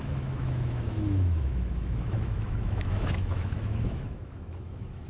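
Jet ski engine passing close and pulling away, its pitch dropping over the first couple of seconds, over wind on the microphone and sea wash. The sound eases off after about four seconds.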